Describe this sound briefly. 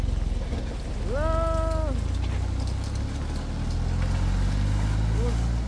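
Engines of a tractor and a small truck running low and heavy while the tractor tow-starts the truck on a strap.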